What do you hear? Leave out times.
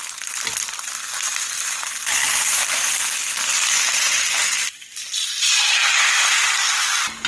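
Beaten egg sizzling in a hot frying pan.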